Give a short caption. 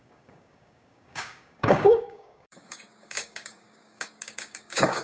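Several sharp knocks and thumps.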